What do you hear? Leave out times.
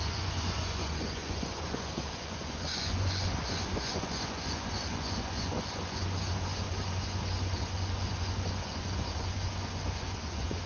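1966 Cadillac 429 V8 with Holley Sniper throttle-body fuel injection idling steadily, its idle speed rising and falling slightly: the hunting idle that the owner puts down to the Sniper's idle air control valve opening and closing.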